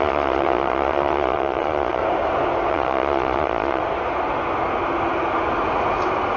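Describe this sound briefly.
Boeing 747-400 freighter's four GE CF6 turbofans running at taxi power: a steady rushing drone with a faint held whine.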